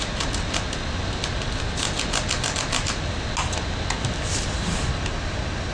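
Computer keyboard keys being tapped: scattered light clicks, a quick burst of about eight in the middle, then one sharper click, over a low steady hum.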